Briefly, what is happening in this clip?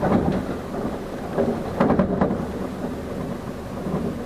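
Inside a small city bus under way.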